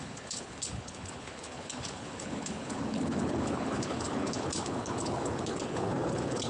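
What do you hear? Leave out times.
Steady rain.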